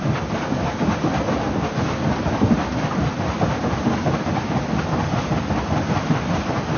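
Water rushing and splashing through a turning wooden waterwheel, with a dense, steady low rumble. About a second before the end the sound changes abruptly to a duller, quieter noise with a faint steady hum.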